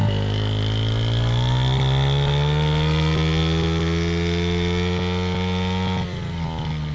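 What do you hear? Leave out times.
Small dirt bike engine running under throttle.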